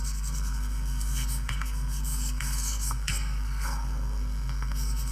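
Writing on a lecture board: faint scratching and a few sharp taps, the loudest about three seconds in, over a steady low hum.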